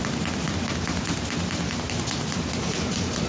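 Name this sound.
clicking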